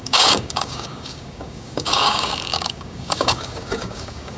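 Cordless driver spinning a T25 screw to tighten a hose clamp on the intake pipe. Two short whirs near the start, then a longer run of about a second midway through, with a few light metallic clicks.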